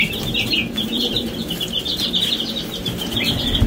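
A brooder full of Black Australorp chicks peeping: an unbroken chorus of many short, high chirps overlapping one another.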